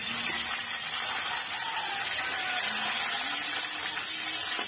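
Pieces of grouper (lapu-lapu) hitting hot cooking oil in a wok and sizzling loudly as they begin to fry, the sizzle starting suddenly and holding steady. Two sharp clicks near the end.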